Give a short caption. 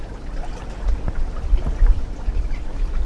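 River water trickling and lapping against the bank, under a low uneven rumble of wind on the microphone.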